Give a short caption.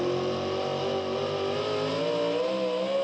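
4WD pulling truck's engine screaming at high revs under full load as it drags the weight sled.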